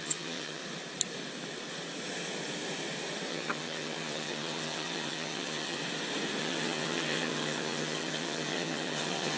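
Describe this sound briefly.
Sea surf breaking and washing over the rocks below: a steady noisy rush that grows gradually louder.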